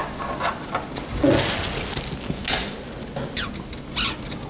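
A handful of light clicks and taps, with one heavier knock about one and a half seconds in, from an NZXT Kraken Z63 liquid-cooler radiator and its fans being fitted against the side of a PC case.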